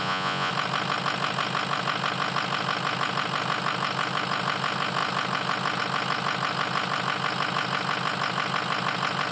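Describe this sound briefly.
Diesel engine idling cold with a steady, fast rhythmic tick-knock running through it, which the owner suspects is a bad lifter or valve.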